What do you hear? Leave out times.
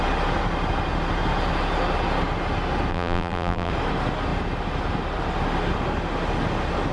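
Passenger train hauled by an electric locomotive approaching the platform: a steady rumble with a constant low hum underneath.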